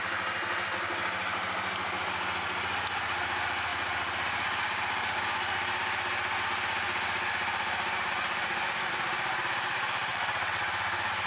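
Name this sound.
motorcycle engine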